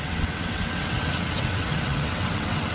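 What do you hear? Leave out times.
2012 van's engine running steadily at idle, heard close with the hood up, with a faint high-pitched whine above the low engine sound.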